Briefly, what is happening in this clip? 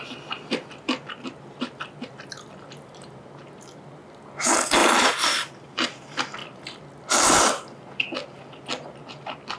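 Close-miked slurping of Shin Ramyun instant noodles and spicy broth.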